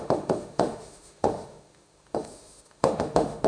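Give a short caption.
Stylus writing on an interactive touchscreen display: quick runs of sharp taps and short scratches as each handwritten stroke is made, with brief pauses between words.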